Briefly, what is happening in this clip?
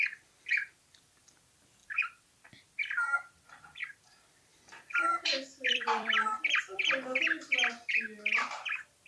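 A budgerigar singing.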